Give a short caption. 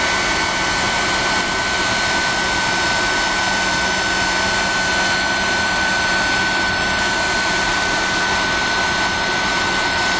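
Westinghouse J34 axial-flow turbojet running steadily on a ground test stand: a loud, dense rush of noise with a steady high whine.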